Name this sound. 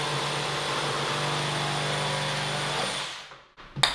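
reciprocating saw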